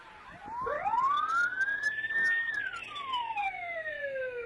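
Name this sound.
police siren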